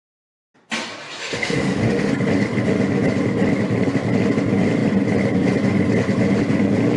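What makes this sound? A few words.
car engine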